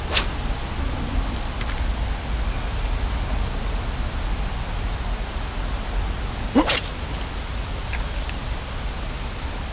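Steady high-pitched chorus of insects such as crickets, with a low rumble underneath. Two brief sharp sounds cut through it, the louder one about seven seconds in.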